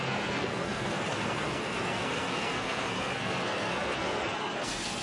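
Heavy tropical downpour: a loud, steady roar of rain, turning hissier near the end.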